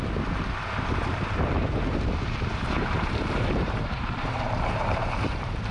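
Pickup truck driving on a gravel dirt road, heard from under the vehicle: a steady rush of wind buffeting the microphone over the tyres rolling on loose gravel and the low rumble of the running gear.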